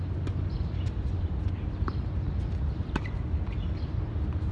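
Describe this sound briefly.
Tennis rally on a hard court.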